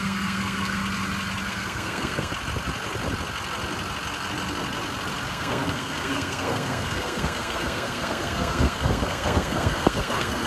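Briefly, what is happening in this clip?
Ford 6.0 L Power Stroke V8 turbo diesel idling steadily.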